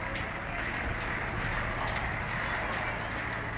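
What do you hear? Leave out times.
A moored passenger speedboat's engine running with a steady low hum, under the continuous chatter of a crowd of passengers.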